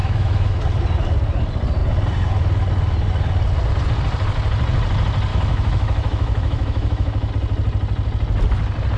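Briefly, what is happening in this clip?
Motorcycle engine running steadily while riding, with a strong, even low rumble of road and wind noise.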